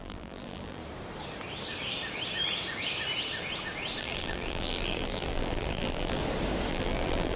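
A small songbird sings a fast run of short falling notes for about three seconds, then a few fainter notes. Beneath it a steady rushing noise grows louder through the second half.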